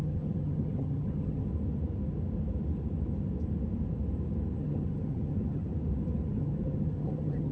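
Airliner cabin noise: a steady low rumble of jet engines and rushing air heard from inside the passenger cabin.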